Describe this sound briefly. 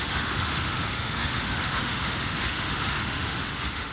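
Freight train of tank wagons rolling past at close range, a loud steady rumble of wheels on rails.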